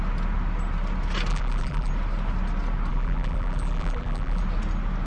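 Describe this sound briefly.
Car engine idling, heard from inside the cabin: a steady low hum.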